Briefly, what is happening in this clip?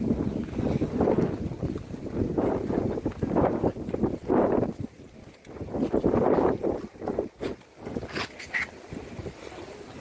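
Wind buffeting the microphone over the sound of sea waves.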